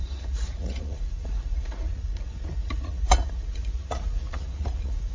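A knife slicing a red onion on a cutting board: a few scattered, irregular sharp taps, the clearest about three seconds in, over a low steady hum.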